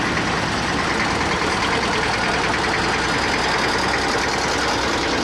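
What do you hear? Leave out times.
Engines of vintage farm tractors and an old truck running at low speed as they pass one after another, a continuous engine sound that changes in pitch as each vehicle goes by.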